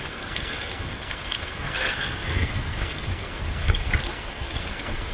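Water lapping and sloshing against a rock ledge, with wind buffeting the microphone as an uneven low rumble that swells in the middle and a brief splash-like hiss about one and a half seconds in.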